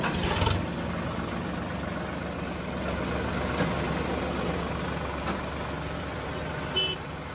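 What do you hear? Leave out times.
Sonalika DI-50 Sikander tractor's diesel engine running while hitched to a heavily loaded trailer.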